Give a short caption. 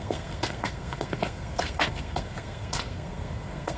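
Footsteps.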